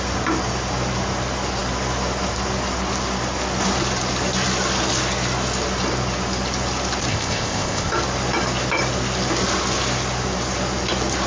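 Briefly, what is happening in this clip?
Thick taro-and-mutton curry masala sizzling as it fries in a pot, stirred with a plastic spoon that knocks against the pot now and then.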